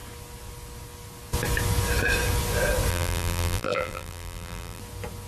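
A woman burping: one long, noisy burp starting about one and a half seconds in, then a short, sharp burp near four seconds.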